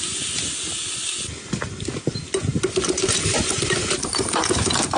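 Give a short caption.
Cooking at a cast cauldron over a wood stove.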